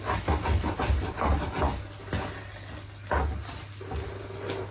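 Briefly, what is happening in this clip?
Wooden spoon stirring and scraping sticky cooked rice in a non-stick frying pan.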